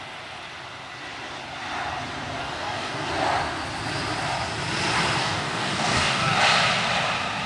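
Jet engines of an Airbus A319 on its landing rollout, a broad rush that grows louder over several seconds and swells and eases a few times.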